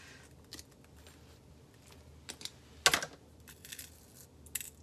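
Small metal clicks from hand tools and loose rivet parts being handled, with one sharp, ringing metal click about three seconds in.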